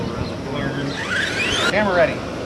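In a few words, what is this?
RC truck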